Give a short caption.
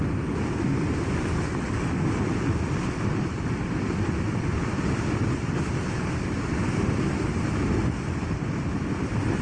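Steady wind rush over the microphone and tyre noise from a Zero DSR electric motorcycle riding along a road, with no engine note.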